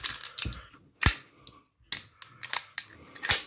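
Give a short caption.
Semi-automatic pistol being cleared of a double feed by hand: a series of sharp metallic clicks and clacks from the magazine, slide and cartridges.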